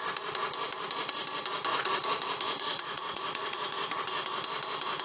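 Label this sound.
hammer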